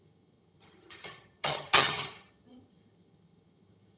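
Off-camera household knocks and bangs as someone rummages for a paint tube: light knocks, then two loud bangs in quick succession a little before halfway, followed by a brief voice sound.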